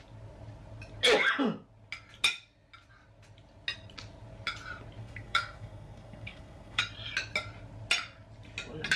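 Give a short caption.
Spoons and forks clinking and scraping on ceramic plates as people eat.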